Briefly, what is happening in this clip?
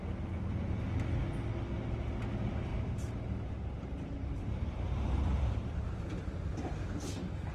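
Heavy diesel earthmoving machinery running.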